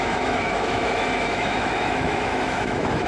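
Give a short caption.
Excavator diesel engine running steadily under working load.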